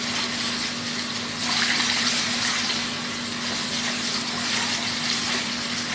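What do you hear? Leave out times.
Water running and splashing steadily, swelling louder now and then, over a constant low hum like a pump motor's.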